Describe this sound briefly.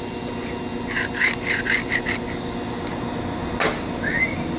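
Small steel parts clinking and tapping on a steel welding table as they are handled.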